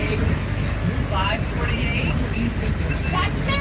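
Steady low rumble of a moving bus's engine and road noise inside the passenger cabin, with scattered passenger chatter.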